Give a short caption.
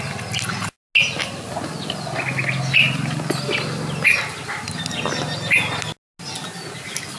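Small birds chirping in short, sharp, scattered calls, with a few faint clicks between them.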